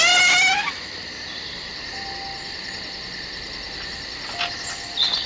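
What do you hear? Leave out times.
Night-time woodland ambience of crickets or other insects chirping steadily.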